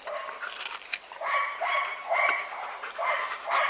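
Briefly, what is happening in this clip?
A dog chewing and gnawing on a stick of sugarcane, with many short cracks and crunches.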